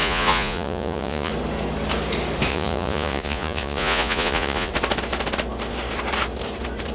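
Soft crackling and rustling of a paper towel being handled as raw ahi tuna steaks are patted dry, with a cluster of crackles about three and a half to five and a half seconds in. A low steady hum runs underneath.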